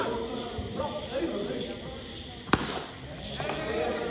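A single sharp knock about three-quarters of the way through, over men talking.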